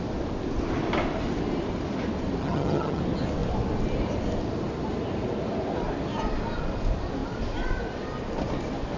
Rue de la République, Saint-Denis, France - Marché St Denis (no market)
This recording is one of a series of recording, mapping the changing soundscape around St Denis (Recorded with the on-board microphones of a Tascam DR-40).
25 May